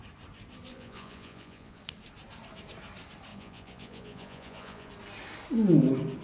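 Colored pencil shading on paper: faint, quick back-and-forth scratching strokes. About five and a half seconds in, a short voice with a falling pitch breaks in, louder than the scratching.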